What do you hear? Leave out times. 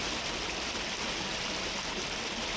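A small stream running steadily: an even rush of flowing water with no distinct events.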